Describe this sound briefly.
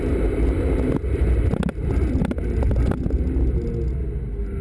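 Honda Civic Type R FD2's 2.0-litre four-cylinder engine heard from inside the cabin, driven hard, its pitch climbing and dropping repeatedly through the gears. A heavy low rumble runs underneath.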